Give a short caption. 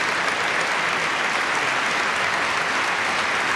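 Large audience applauding steadily, with cheering.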